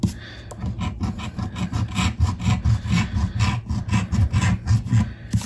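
A coin scratching the coating off a paper scratch-off lottery ticket in quick, repeated back-and-forth strokes.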